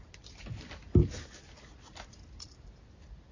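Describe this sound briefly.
Hands-on paper crafting: paper and small tools being handled.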